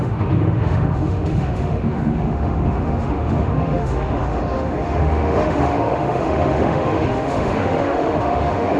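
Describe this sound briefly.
Funicular railway car running downhill on its track, a steady rolling rumble heard inside the cabin.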